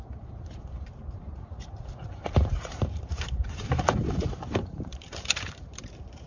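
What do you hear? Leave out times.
Handling noises of thin plastic cups and potting soil as tomato seedlings are repotted: irregular crinkles, taps and scrapes, a few of them louder, over a low steady rumble.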